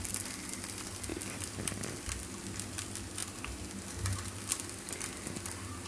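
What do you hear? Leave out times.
Appe frying in an appe pan over a gas flame: a faint, steady sizzle with scattered small pops and clicks, and a few light knocks as the dumplings are turned in their hollows. A low steady hum runs underneath.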